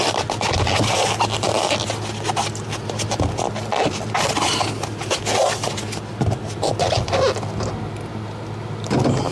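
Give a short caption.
Closed-cell foam pipe insulation being worked by hand against the foil-taped line and the unit's sheet metal: irregular scraping and rubbing, in several short clusters, over a steady low hum.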